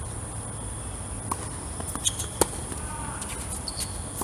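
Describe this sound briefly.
Steady high-pitched chirring of night insects, unbroken throughout.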